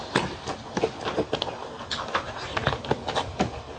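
A person eating: chewing with wet mouth clicks and smacks, several short irregular sounds a second.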